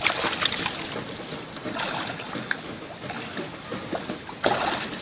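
Pond water splashing and sloshing as people wade knee-deep and drag a fine mosquito net through it, with louder splashes about half a second in and again near the end.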